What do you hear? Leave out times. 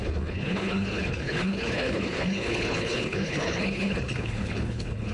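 Ford Focus rallycross Supercar engine, a turbocharged four-cylinder, heard from inside the cabin while driven hard on track: the revs climb and drop again and again through the gear changes.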